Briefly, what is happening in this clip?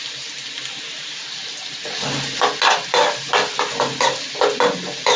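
Chopped onions sizzling in hot oil in an aluminium kadai, with a spoon scraping and knocking against the pan in two long spells of quick stirring strokes and a few single knocks between them.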